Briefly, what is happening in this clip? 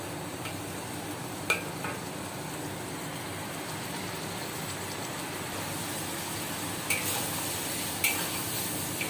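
Chicken simmering in a thick sweet soy sauce in a wok, sizzling and bubbling steadily, with a metal spatula stirring and clinking against the wok a few times.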